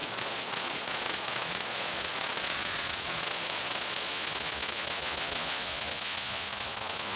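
Pressure-washer wand spraying a steady jet of water onto a wet shag rug, a constant hissing spray. It cuts off near the end and quick, evenly spaced scrubbing strokes begin.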